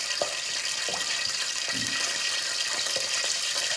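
Hot oil sizzling steadily in a frying pan as food deep-fries, with a few faint knocks.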